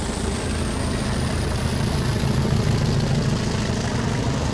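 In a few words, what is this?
diesel locomotive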